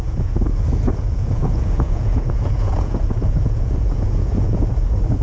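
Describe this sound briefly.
Wind buffeting the microphone in a heavy, steady low rumble, with an irregular scraping crunch of a dog-drawn rig moving over packed, groomed snow.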